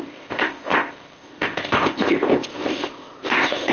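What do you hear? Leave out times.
A clear plastic storage box of embroidery floss being handled: a string of light plastic knocks and rustles.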